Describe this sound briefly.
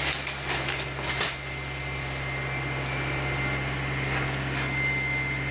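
KATO hydraulic excavator's engine running steadily while its demolition grapple pulls apart a wooden building, with scattered knocks, cracks and splintering of timber.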